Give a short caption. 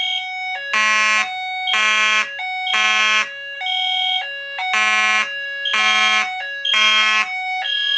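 Fire alarm horns, a Simplex mechanical horn and an EST Genesis horn, sounding together in evenly repeating pulses: the system is in alarm from a pull station.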